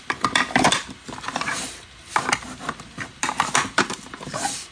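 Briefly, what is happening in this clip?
Small hard plastic parts of a miniature Re-Ment toy refrigerator clicking and tapping as they are handled: a clear crisper bin being fitted in and drawers being slid and set. The clicks are sharp and irregular, scattered throughout.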